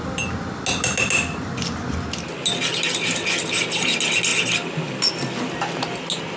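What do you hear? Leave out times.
Metal teaspoon clinking against ceramic mugs: a few separate taps.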